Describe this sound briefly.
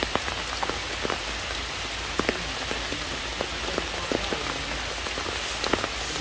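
Steady rain falling on broad leaves and wet stone, a continuous hiss scattered with many small drop ticks.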